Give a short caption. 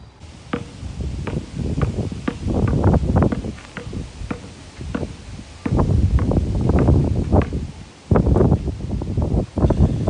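A basketball bouncing again and again on a hard outdoor court as it is dribbled and shot at a hoop: many sharp thuds, sometimes in quick runs, over a rumbling background noise.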